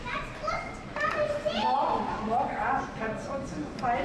Freiberg, terra mineralia, Bestellung eines Stein(!)ofenbrotes
Freiberg, Germany